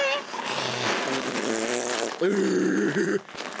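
A person making mouth-made battle noises for toy soldiers. A short cry is followed by a long rough, raspy growl and then a louder pitched growl about two and a half seconds in, the noises he uses for the fighting and shooting.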